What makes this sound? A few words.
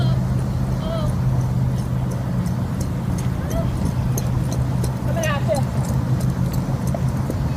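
horse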